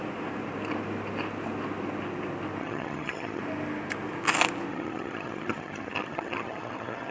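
One loud crunch as a crispy white cracker (kerupuk) is bitten, about four seconds in, with smaller crackles and chewing clicks before and after over a steady low hum.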